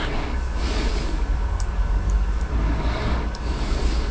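A person breathing out through the nose twice, about a second in and again near the end, with a few faint handling clicks over a low steady hum.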